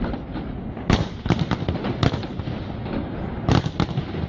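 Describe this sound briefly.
Fireworks display: aerial shells bursting in quick, irregular succession, many sharp bangs over a continuous low rumble.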